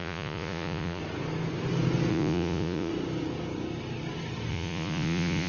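Improvised torch flame running, a steady rushing noise over a low hum that wavers in pitch.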